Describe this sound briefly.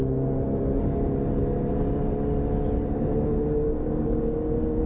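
Kawasaki Z900's inline-four engine running as the bike rides along at moderate speed, its note sinking slowly.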